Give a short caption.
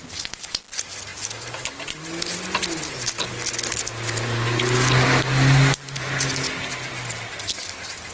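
Small metal parts (bolts, nuts and washers) clicking and tapping as gloved hands fit them onto an aluminium gutter bracket, amid light handling noise.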